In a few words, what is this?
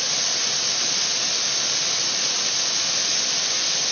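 nitrous plate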